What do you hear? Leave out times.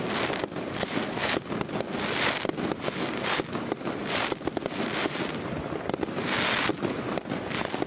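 Fireworks bursting in a dense barrage.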